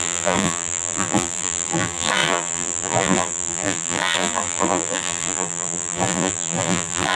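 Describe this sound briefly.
A steady high-pitched insect drone, broken by three sharp cracks as a long-pole harvesting sickle cuts at an oil palm's frond and bunch stalks.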